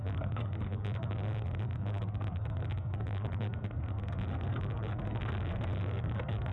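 Wind buffeting and trail rattle on a handlebar-mounted action camera as a mountain bike rides a rough dirt trail: a loud, steady low rumble with constant small knocks and rattles from the bumps.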